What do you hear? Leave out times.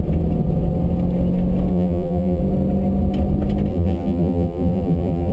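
Rally car engine heard from inside the caged cabin while the car is driven hard on a gravel stage, its revs rising and falling again and again through acceleration and gear changes.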